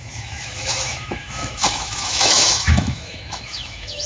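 Garden hoe scraping and dragging loose soil over a bed to cover seed sweet potatoes, with a few soft knocks of the blade. The loudest scrape comes a little past halfway.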